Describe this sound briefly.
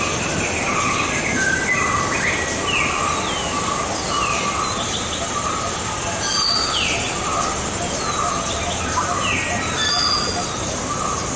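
Nature ambience of birds chirping in short falling notes over a steady high insect drone.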